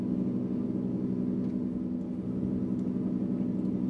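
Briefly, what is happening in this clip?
Simulated piston aircraft engine sound from an FNPT II flight trainer: a steady, even drone, with a few faint clicks.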